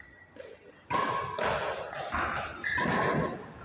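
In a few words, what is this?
badminton racket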